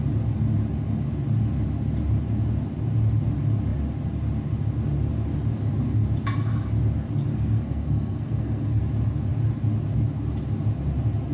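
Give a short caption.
A spatula stirring food in a stainless-steel saucepan, with a few sharp clinks of metal on metal, over a steady low hum.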